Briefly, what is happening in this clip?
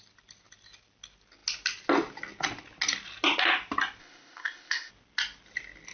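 Clicks and knocks of a plastic wall switch and its mounting box being handled while wires are fastened into the terminals with a screwdriver.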